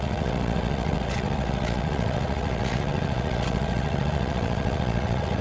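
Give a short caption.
Wood-Mizer sawmill's engine running steadily.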